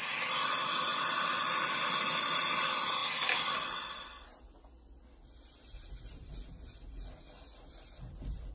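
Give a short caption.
Brazing torch flame hissing steadily against a copper refrigerant line joint as the line is brazed back onto the evaporator coil.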